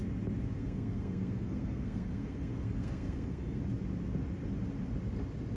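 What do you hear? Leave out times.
Boeing 777-300ER's GE90 engines heard from inside the cabin: a steady low rumble.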